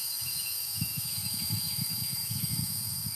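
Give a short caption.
Outdoor ambience: a steady high-pitched insect drone.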